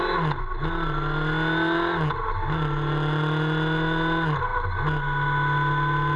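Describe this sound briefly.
Motorcycle engine accelerating through the gears.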